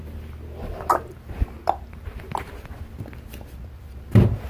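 Handling noise as a phone is moved about: scattered small clicks and rustles, and one sharp knock about four seconds in, over a faint steady low hum.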